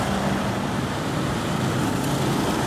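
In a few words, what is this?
vehicle engine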